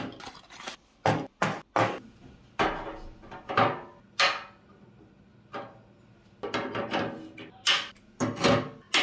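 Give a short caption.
Plastic modular DIN-rail circuit breakers and relays being handled, set down and snapped onto the mounting rail of a steel panel enclosure: a run of sharp plastic clicks and clacks, unevenly spaced, with short quiet gaps.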